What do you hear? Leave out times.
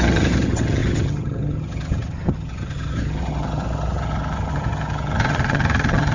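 Sears garden tractor's 6 hp single-cylinder air-cooled diesel running under load while plowing snow, a fast knocking beat.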